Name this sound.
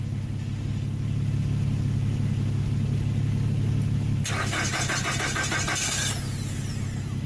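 car starter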